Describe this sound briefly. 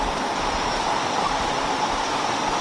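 A rushing stream runs steadily.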